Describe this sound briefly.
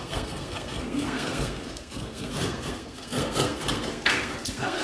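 Utility knife blade scraping through a drywall ceiling in a series of strokes along a marked line, going over the same cut again and again to get all the way through the board.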